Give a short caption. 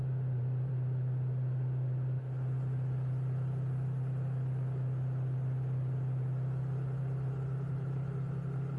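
Motorcycle engine running steadily at cruising speed, heard from on board, a loud, even low hum with road noise.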